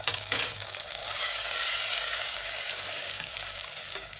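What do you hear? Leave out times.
Hot ghee with fried cashews and raisins sizzling as it is poured into a pot of milky rice paayasam and stirred in, with a few metal spoon clicks against the pan and pot.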